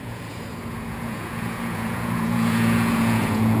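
A motor vehicle's engine hum, a steady low drone that grows gradually louder over the four seconds as it approaches.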